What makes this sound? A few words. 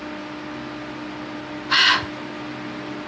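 breath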